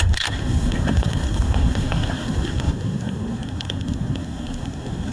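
A ring-pull beer can cracked open with two quick, sharp sounds near the start, then a wood campfire crackling with scattered pops.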